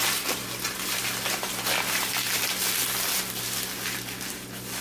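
Close-miked chewing of a cheeseburger: wet, irregular mouth and food crackles, over a steady low hum.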